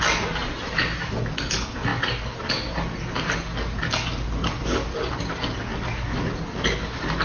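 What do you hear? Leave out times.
Eating boiled dumplings: wet chewing and lip-smacking, with irregular clicks of chopsticks against a glass dipping bowl.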